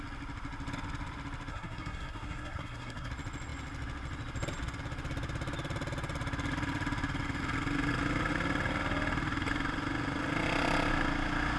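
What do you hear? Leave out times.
Quad bike engine running at speed, with wind and road noise; the engine note climbs as it accelerates late on. A few brief knocks or rattles cut through.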